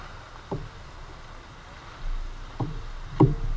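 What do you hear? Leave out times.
Water lapping against a plastic sit-on-top fishing kayak.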